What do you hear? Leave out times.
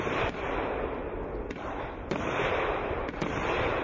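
A 25-shot consumer firework cake firing its shots one after another.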